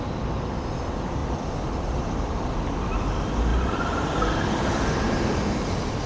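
Street traffic at an intersection: cars driving by over cobblestones over a steady low rumble, with one car passing close and loudest about three and a half to four and a half seconds in.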